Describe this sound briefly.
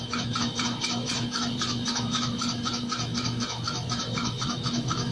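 GOMCO 3060 suction machine's electric diaphragm pump running with a steady hum and a fast, uneven ticking. It runs but pulls only weak suction, its flapper valve clogged with built-up dirt.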